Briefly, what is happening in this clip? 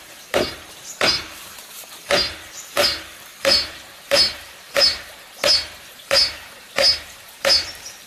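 Hammer driving a bamboo stake into the ground.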